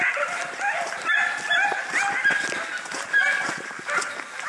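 A pack of hounds baying on a chase, many short overlapping yelps and bawls from several dogs at once.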